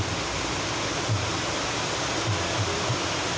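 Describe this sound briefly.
Heavy rain pouring down steadily.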